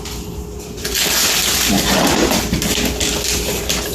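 Gift wrapping paper rustling and crinkling in irregular bursts as a present is unwrapped by hand, starting about a second in.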